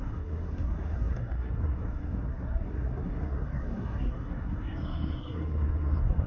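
Steady low rumble of wind buffeting the microphone, with no clear events standing out.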